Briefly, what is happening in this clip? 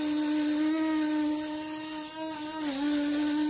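Portable USB-rechargeable bottle blender running, its small motor spinning the six-blade cutter with a steady high whine.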